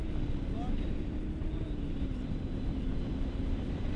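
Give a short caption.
Airflow buffeting the action camera's microphone in flight under a tandem paraglider: a steady, loud rush of wind noise, with a faint wavering tone drifting up and down through it.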